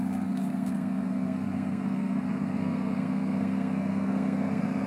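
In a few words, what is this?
vehicle engine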